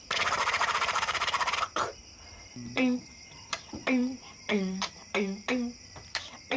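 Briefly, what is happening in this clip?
Human beatboxing.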